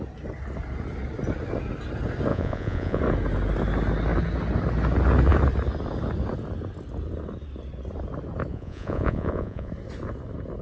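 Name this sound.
vehicle engine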